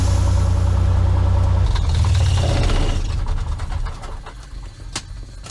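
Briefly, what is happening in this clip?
A Cessna 182S's Lycoming IO-540 six-cylinder engine running at idle, heard from inside the cabin.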